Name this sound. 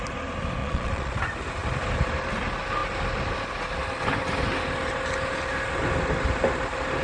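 garbage truck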